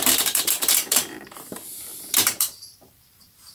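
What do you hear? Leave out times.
Control knob of a Bendix Duomatiic washer-dryer being turned by hand, clicking through its settings in several bursts of rapid clicks.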